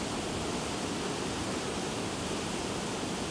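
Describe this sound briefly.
Steady, loud rush of a fast-flowing, muddy river pouring over rocky rapids and a waterfall.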